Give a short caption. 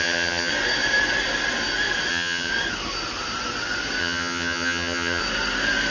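Hoover ONEPWR Evolve Pet cordless upright vacuum running at full power while pushed over a shag rug.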